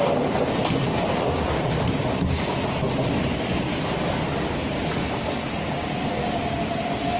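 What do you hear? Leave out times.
Electric metro train heard from inside the passenger car while it runs along the track: a steady rumble of wheels and running noise.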